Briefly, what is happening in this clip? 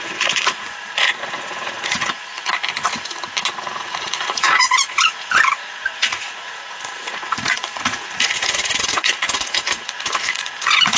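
Scattered clicks, taps and scrapes of a BMW E30 instrument cluster's plastic housing being put back together and screwed up with a screwdriver, with a few short squeaks among them.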